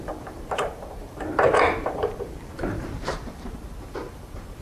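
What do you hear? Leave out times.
Sharp metallic clanks and clinks of a ratchet wrench and socket being fitted to and worked on the axle nut of an electric unicycle's hub motor.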